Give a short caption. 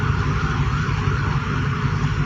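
Distant emergency-vehicle siren wailing faintly, its pitch slowly rising and falling, over a steady low rumble of background noise.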